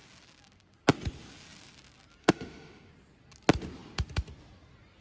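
Aerial firework shells bursting overhead: five sharp bangs, the last three close together, each trailing off with echo and hiss.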